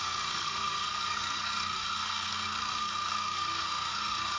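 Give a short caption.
Cordless DeWalt reciprocating saw cutting through a steel bracket under the truck, its motor whine and the blade rasping through the metal running steadily.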